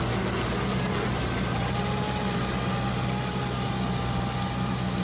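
Farm tractor engine running at a steady drone as it pulls a tillage implement through a flooded rice paddy.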